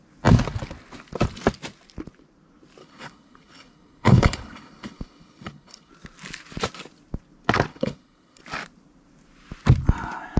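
Fiskars splitting axe chopping through firewood logs: four sharp chops about three to four seconds apart, the first two the loudest, each followed by smaller knocks as the split pieces fall.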